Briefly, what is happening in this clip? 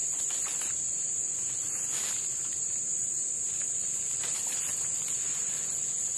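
Tropical forest ambience: a steady high-pitched insect drone throughout.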